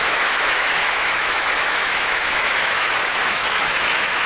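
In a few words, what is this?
applause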